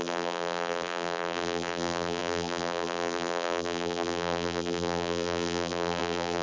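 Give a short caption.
Empty oil tank cars of a freight train rolling by: a steady, unbroken noise of steel wheels running on the rails, with faint clicks.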